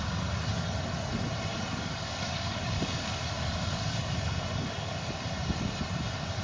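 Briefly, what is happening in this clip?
Claas Lexion 770 combine harvester running steadily as it cuts and threshes rapeseed: an even engine drone with a layered whine from the machinery.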